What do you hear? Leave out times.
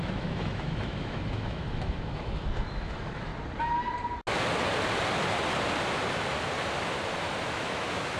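Steam locomotive hauling a goods train of wagons past, running steadily along the line.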